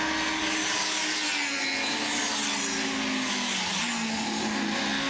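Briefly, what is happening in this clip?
Triumph sport motorcycles on track, engines running hard as they approach and grow louder.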